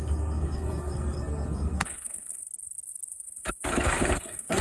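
Small pickup truck's engine idling with a steady low hum. About two seconds in, the sound cuts off abruptly, and a loud noisy rush follows after a quieter stretch.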